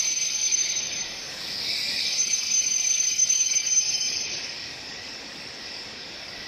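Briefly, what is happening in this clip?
E7 series Shinkansen train slowing into the platform: a rushing rolling sound with a steady high squeal. Both grow louder.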